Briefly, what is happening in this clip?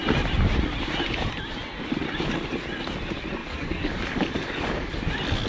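Wind buffeting the microphone, over the tyre roll and rattle of an electric mountain bike riding a rocky trail, with a few louder knocks as it goes over stones.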